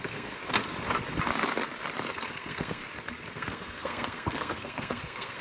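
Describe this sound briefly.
Mountain bike riding down a rough trail: tyres rolling over dirt, roots and rocks, with a steady stream of knocks and rattles from the bike.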